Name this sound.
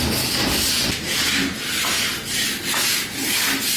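scrub brush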